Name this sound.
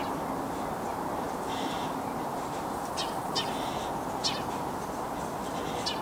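church bell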